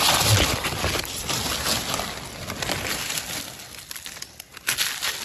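Dry fallen leaves rustling and crackling as hands and a small knife work through the leaf litter to cut and lift a mushroom. There is a light knock about half a second in, and the sound fades over the last few seconds.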